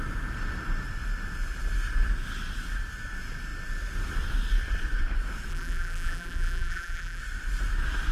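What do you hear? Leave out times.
Wakeboard being pulled across lake water by a cable tow: wind buffets the camera's microphone and water rushes under the board, over a steady high whine that wavers slightly in pitch.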